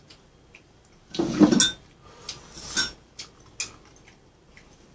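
Metal spoon and chopsticks clinking and scraping against the hot pot pan and bowls: a louder scrape about one and a half seconds in, then several light clicks.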